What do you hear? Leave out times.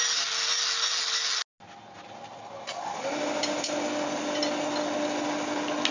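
Angle grinder grinding the steel of an axe head forged from a leaf spring: a steady whine over gritty hiss.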